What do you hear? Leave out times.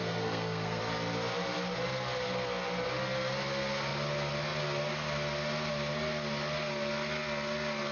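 Pro Stock 4x4 pulling truck's engine held at high revs, loud and with its pitch nearly steady.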